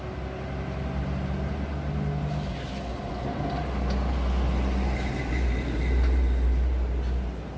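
Heavy diesel truck engines: a loaded cargo truck pulling away down the road while another lorry passes close by. A steady low rumble swells in the middle and eases near the end.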